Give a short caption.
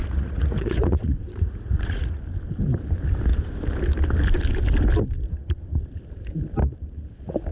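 Surf whitewater churning and gurgling right at the microphone, with a constant low rumble and many sharp splashes and knocks.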